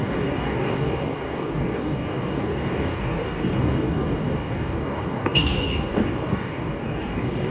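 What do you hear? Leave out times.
Sea waves washing on a rocky shore and wind on the microphone, a steady rushing noise, with a few small knocks.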